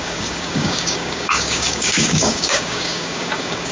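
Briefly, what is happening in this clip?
Soft rustling and light scuffing from a kitten being held and handled, in short clusters.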